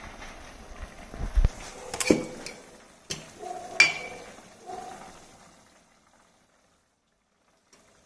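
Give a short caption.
A steel perforated ladle knocking and scraping against aluminium cooking pots while scooping cooked rice.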